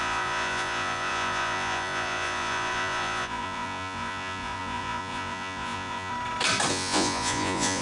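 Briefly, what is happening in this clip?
Gribetz quilting machine and automatic panel cutter running, with a steady mechanical hum and fixed whining tones.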